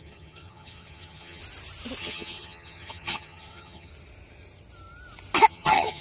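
A person coughing three times in quick succession, about five seconds in. Faint bird chirps come before.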